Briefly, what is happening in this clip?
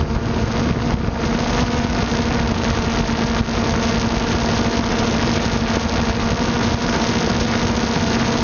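Camera drone's electric motors and propellers whirring steadily, recorded from the drone's own onboard camera, with a constant hum and a rushing hiss.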